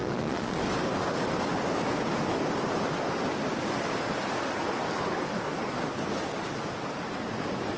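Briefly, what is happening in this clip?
Ocean surf.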